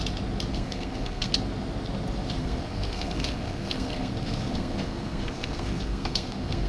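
Computer keyboard keystrokes and mouse clicks in short scattered runs during data entry, over a steady low background hum.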